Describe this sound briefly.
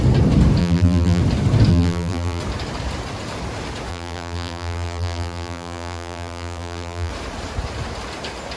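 Steady rain with thunder.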